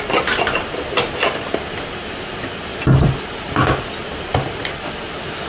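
3D-printed plastic printer parts being handled and fitted together: a sharp knock at the start, then scattered light clicks and taps, with a few louder knocks around three to four seconds in.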